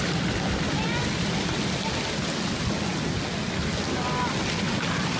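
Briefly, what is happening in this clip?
Water-play structure pouring and spraying water into a shallow splash pool.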